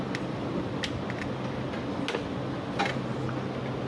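Light metallic clicks, about five spread out, as a screwdriver tip pries and catches at a single-use toothed band clamp on a radiator hose, over a steady low hum.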